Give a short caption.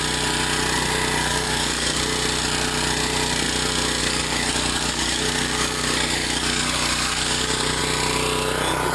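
The small single-cylinder gasoline engine of an AXO Garden two-wheel tractor running steadily at working speed while its rototiller works the soil.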